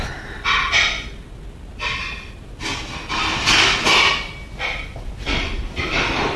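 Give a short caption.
A girl breathing audibly close to the microphone.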